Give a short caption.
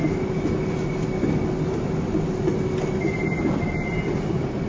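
Steady low hum and rumble of running machinery.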